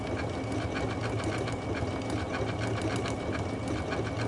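Janome Memory Craft 14000 sewing machine stitching a decorative stitch at medium speed: a steady motor hum with rapid, even needle ticks.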